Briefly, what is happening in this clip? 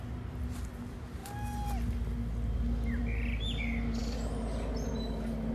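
Small birds chirping.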